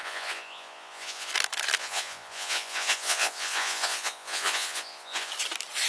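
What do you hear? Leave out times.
Irregular crinkling and rustling in short, uneven bursts.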